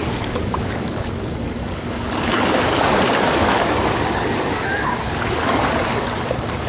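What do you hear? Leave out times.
Small sea waves breaking and washing up a sandy beach.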